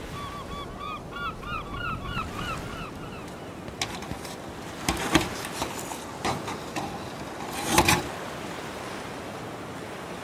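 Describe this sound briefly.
Steady surf and sea ambience throughout.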